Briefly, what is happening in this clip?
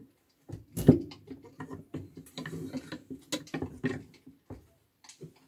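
AR-15 armorer's wrench clicking and knocking against the castle nut and receiver as its spanner end is fitted onto the nut.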